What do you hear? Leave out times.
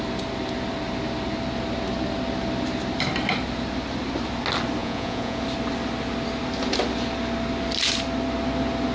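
Small metal tools such as tweezers being set down on a workbench and an opened LCD monitor panel being handled, giving several scattered clicks and knocks over a steady background hum.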